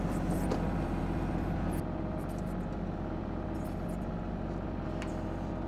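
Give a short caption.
TYM 2515H compact tractor's diesel engine running steadily while its backhoe digs out a tree root, with scattered cracks and knocks from the bucket working the root and soil.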